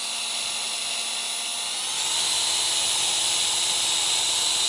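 Cordless drill running steadily with a high whine as a sharp-tipped wood bit bores through a plastic golf cart fender. About two seconds in, the motor picks up speed and gets louder.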